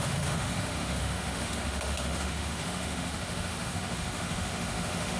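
Steady low engine drone with two sharp clicks about one and a half seconds in.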